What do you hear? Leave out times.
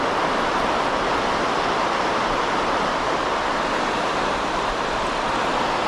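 Steady rush of small surf waves breaking in the shallows, with some wind on the microphone.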